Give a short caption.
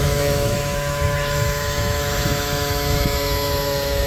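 Small battery-powered DC motor of a blue hand-held mini fan.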